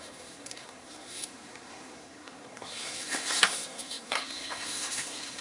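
Paper rustling as a written sheet is handled and moved off for a blank one: scattered rustles and crinkles, loudest about three seconds in.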